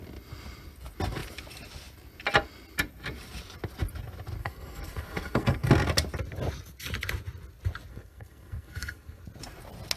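A 1/4-inch-drive ratchet with extension and deep socket working a bolt: irregular metallic clicks and clinks of the tool. The loudest clinks come about a quarter of the way in and again just past halfway.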